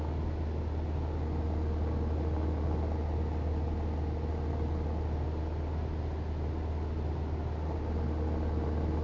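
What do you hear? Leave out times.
Cessna 172N's four-cylinder Lycoming engine and two-blade propeller running steadily in flight, a low, even drone heard from inside the cabin.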